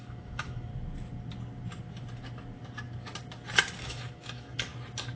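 Light, scattered clicks and taps of small metal parts of a vintage toaster's mechanism being handled, with one sharper click about three and a half seconds in, over a steady low hum.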